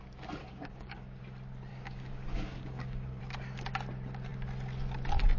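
Dungeness crabs clicking and scraping against each other and the plastic bucket as they are handled and one is lifted out, with scattered short knocks. Under it runs a steady low mechanical hum.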